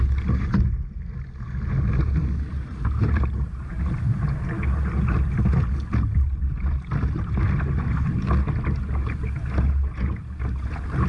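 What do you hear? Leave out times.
Sea water sloshing and splashing around a surf kayak as it is paddled through the surf, with wind buffeting the camera's microphone and giving a heavy, unsteady low rumble.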